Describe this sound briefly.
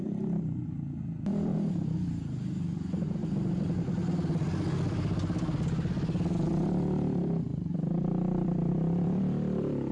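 Vespa Sprint scooter's single-cylinder four-stroke engine, freshly serviced with a ported head and a modified cam, running on a test ride.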